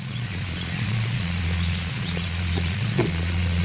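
A steady low hum, with faint sizzling and scattered small crackles from butter-fried mushrooms and onions in a cast-iron skillet over a wood fire.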